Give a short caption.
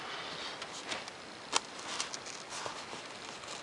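Hobby razor knife drawn along a curved line through a paper plan sheet: a faint, scratchy scraping and rustling of paper, broken by three sharp ticks.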